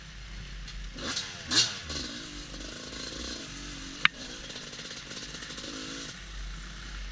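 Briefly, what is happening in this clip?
Two-stroke Husqvarna WR250 enduro motorcycle ridden off-road, its engine revving up and falling back again and again as the rider works the throttle.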